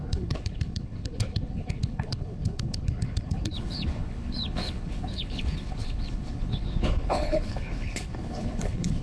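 Stone roller knocking and crushing garlic cloves on a flat grinding stone (sil-batta), a run of sharp irregular clicks that pauses mid-way and starts again near the end. A few short, high, falling bird chirps sound around the middle.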